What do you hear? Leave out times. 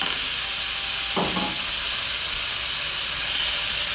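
Diced pork, vegetables and raw shrimp sizzling steadily in a hot steel wok, with a wooden spatula scraping and stirring now and then.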